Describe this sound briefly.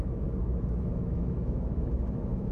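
Car driving at a steady speed on the highway.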